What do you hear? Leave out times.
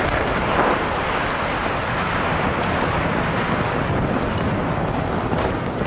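Explosive demolition of two tall concrete chimneys.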